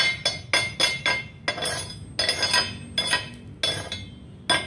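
Chipping hammer knocking slag off a freshly laid stick-weld bead on steel plate: sharp metal-on-metal strikes with a ringing clink, about three a second, pausing for about a second near the end before starting again.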